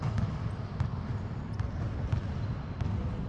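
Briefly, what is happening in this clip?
Basketball being dribbled on an indoor court.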